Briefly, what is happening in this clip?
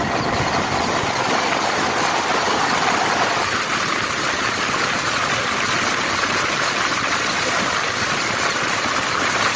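Steady, loud engine and rushing-air noise of a light aircraft, heard from on board.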